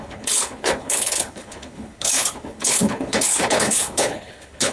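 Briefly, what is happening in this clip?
Ratchet wrench clicking in repeated quick bursts as the bolts on an evaporator fan motor mount are worked loose.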